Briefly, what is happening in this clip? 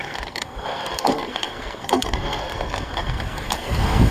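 Mountain bike riding along a dirt singletrack: tyres rolling over dirt, with scattered sharp clicks and rattles from the bike.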